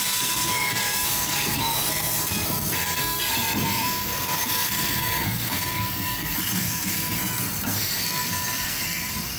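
Loaded freight gondola cars rolling past on a curve: steel wheels squealing against the rail in a steady high squeal over a low rumble, with a few sharp clanks. The sound slowly fades as the cars move away.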